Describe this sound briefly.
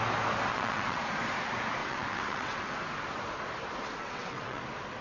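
Jet engines of a Boeing 787-9 Dreamliner at takeoff thrust: a continuous roar through the takeoff roll, liftoff and climb-out, slowly fading as the airliner moves away.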